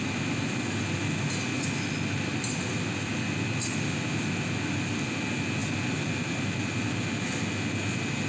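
Steady drone of running machinery in a water-cooled chiller plant room, with a thin steady whine above it. A few faint ticks come from plastic sheeting being handled.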